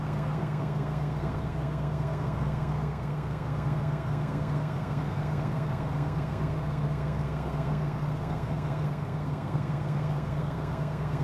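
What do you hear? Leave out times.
JR Kyushu KiHa 47 diesel railcar's engine idling steadily with an even, low hum.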